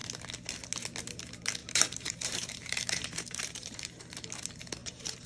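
Plastic wrapper of a trading-card pack crinkling and tearing as it is ripped open by hand, a dense crackle that is loudest about one and a half seconds in.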